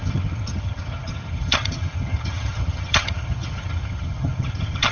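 Paintball marker firing three single shots, each a sharp pop, about one and a half to two seconds apart.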